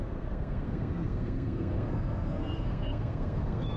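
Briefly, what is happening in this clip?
Honda Grazia scooter riding slowly: a steady low rumble of its small engine and wind on the microphone, with a few faint short high tones from the surrounding street.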